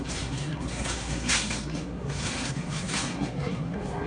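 Paper packaging rustling and crinkling in a pair of hands as a small folded packet is unfolded, in a few irregular rustles, the loudest about one and a half seconds in, over a steady low hum.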